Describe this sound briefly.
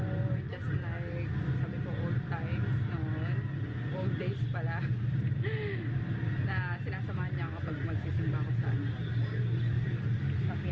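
A woman talking, over a steady low hum.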